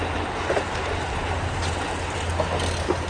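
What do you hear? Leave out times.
Kintetsu limited express electric train running along the tracks: a steady low hum under a noisy rumble with scattered sharp clicks, slowly fading.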